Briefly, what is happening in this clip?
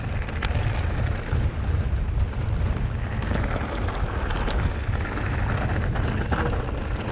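Wind buffeting the camera microphone in a heavy low rumble, over the crunch of mountain-bike tyres rolling on a loose gravel track, with scattered small clicks and rattles from the bike.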